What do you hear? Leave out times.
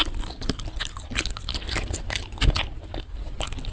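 Close-miked chewing and crunching of spiced chicken feet eaten by hand: a steady, irregular run of sharp crunches and mouth clicks.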